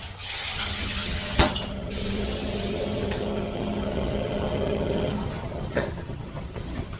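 An aerosol air-freshener can sprayed in one hiss of about a second, with a few light knocks. A steady hum runs alongside and stops about five seconds in.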